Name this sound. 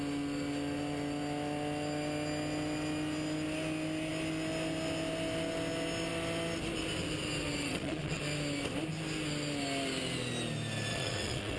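race car engine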